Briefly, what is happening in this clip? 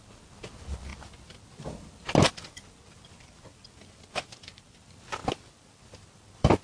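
Scattered sharp clinks and taps of a metal spoon against a stainless steel ring mould and a ceramic plate as mascarpone cream is spooned into the mould.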